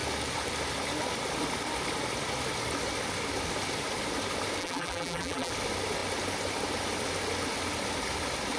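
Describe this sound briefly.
Water rushing and splashing steadily as it spills in small cascades over rocks into a shallow stream.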